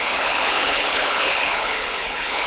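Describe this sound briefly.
Handheld electric paddle mixer stirring white cement in a plastic bucket.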